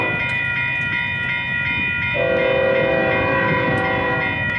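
An approaching freight locomotive's horn sounding over a railroad crossing's steady warning bell. There is a brief blast right at the start and a longer one of about two seconds from a little before halfway.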